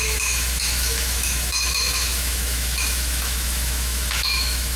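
Eggs being beaten in a bowl: a utensil clinking against the bowl's side in irregular, ringing taps, over the faint steady sizzle of cauliflower rice frying in a pan.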